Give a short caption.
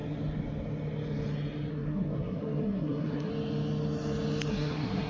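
New Holland self-propelled forage harvester chopping silage into a trailer running alongside.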